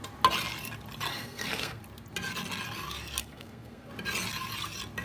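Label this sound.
ladle stirring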